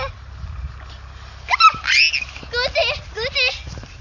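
High-pitched cries: a sharp rising squeal just before two seconds in, then a run of short, wavering high calls.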